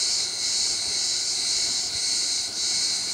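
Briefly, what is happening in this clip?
A steady, high-pitched chorus of cicadas, wavering slightly.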